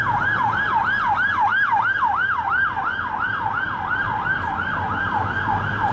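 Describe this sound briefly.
Police van siren in a fast yelp.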